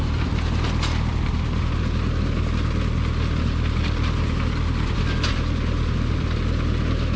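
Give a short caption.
Tractor engine running steadily as it pulls a McCormick-Deering grain binder cutting wheat.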